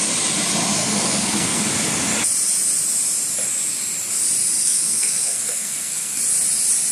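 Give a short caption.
Bottled-water production line running: a bottle conveyor and a rotary washing-filling-capping machine give a steady mechanical noise with a strong hiss.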